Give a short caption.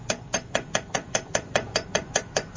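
Claw hammer striking a steel drift held against a new ball bearing, driving it into the front hub of a Bajaj RE three-wheeler.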